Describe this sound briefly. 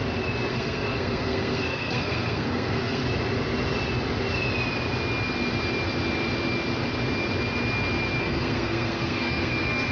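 A steady machine drone.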